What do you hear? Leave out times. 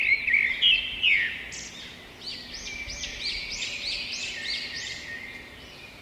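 Small birds chirping and twittering in several bursts of quick, high notes over a faint steady background noise.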